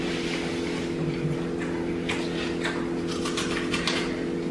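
Close-up chewing and irregular crunching of Hot Cheeto-crusted tiger shrimp, over a steady low hum.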